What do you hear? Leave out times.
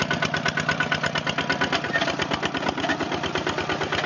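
Two-wheel walking tractor's single-cylinder diesel engine running steadily under load while plowing, with a fast, even beat.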